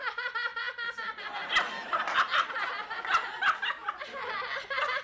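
Two women laughing loudly and theatrically. It is forced, high-pitched laughter put on to draw attention.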